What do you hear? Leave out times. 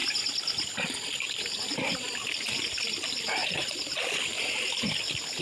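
Pond water splashing and sloshing in irregular bursts as a fish thrashes in a landing net lifted from shallow muddy water.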